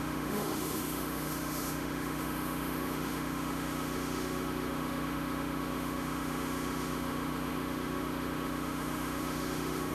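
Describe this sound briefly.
Gas-engine pressure washer running steadily at full throttle while its spinning surface cleaner sprays concrete, adding a faint hiss of water spray.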